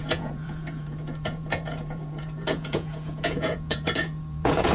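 Metal clicks and taps of a copper-tubing flaring tool being loosened and handled: the yoke's feed screw backed off and the clamp bar's wing nuts worked, in irregular ticks. A quick run of louder clicks comes near the end.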